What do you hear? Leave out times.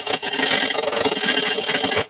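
Wire whisk beating creamed butter, sugar and egg yolk in a plastic bowl: rapid clicking and scraping of the wires against the bowl.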